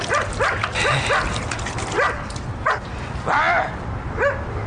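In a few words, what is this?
dog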